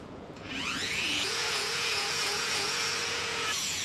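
Angle grinder with a hoof-trimming disc spinning up with a rising whine about a second in, running steadily, then winding down near the end.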